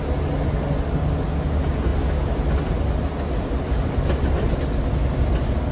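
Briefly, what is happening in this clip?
Scania N94UD double-decker bus heard from the lower deck while under way: a steady low diesel engine and drivetrain rumble, with a few sharp clicks and rattles from the body and fittings.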